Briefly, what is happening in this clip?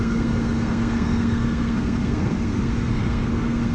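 Kawasaki ZX-6R inline-four motorcycle engine running at a steady, nearly constant pitch while cruising, with wind noise on the microphone.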